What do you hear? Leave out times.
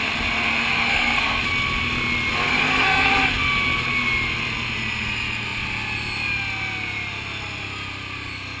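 Can-Am ATV engine running under way on a dirt trail, its pitch rising and falling as the throttle is worked.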